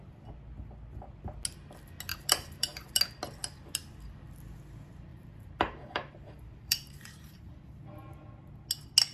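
Metal spoon clinking and scraping against a glass jar and a ceramic bowl while scooping out a chilled, hardened milk-butter spread. The sharp clinks come in three loose groups: about one and a half seconds in, around the middle, and near the end.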